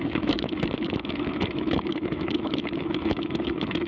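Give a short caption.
Mountain bike rolling along a trail: steady tyre noise with many small clicks and rattles from the bike.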